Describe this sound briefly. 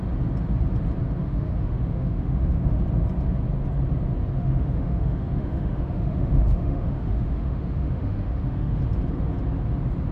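Steady low rumble of tyres and engine heard inside a car cruising at highway speed, with a faint whine that wavers in pitch and comes and goes.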